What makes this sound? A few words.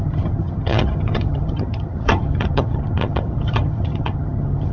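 headlight assembly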